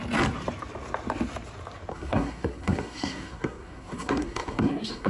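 Hard plastic Mizuno Samurai youth catcher's shin guard being handled, with scattered sharp clicks and knocks from its shell and strap clips, the loudest near the middle and toward the end.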